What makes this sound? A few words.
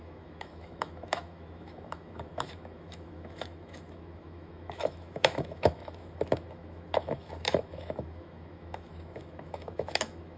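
clicks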